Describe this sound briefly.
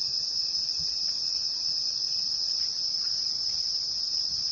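A spliced run of nature ambience. It opens with a steady, high insect drone.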